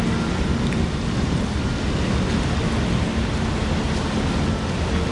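Wind buffeting the microphone in a steady low rumble, with a faint hum of outboard-powered rescue boats running across the water under it.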